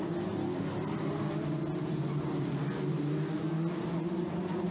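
Several Formula 2 stock car engines running together at a steady, moderate pace, their engine notes overlapping.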